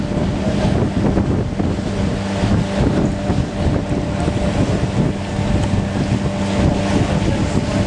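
Canal boat's engine running steadily underway, a low hum, with wind rumbling on the microphone.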